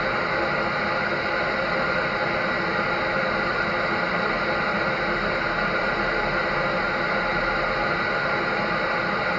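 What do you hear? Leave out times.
Clothes dryer running.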